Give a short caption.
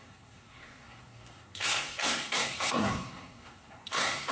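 Cordless drill/driver fixing the bottom of a timber door jamb to the wall stud: three bursts of rapid knocking.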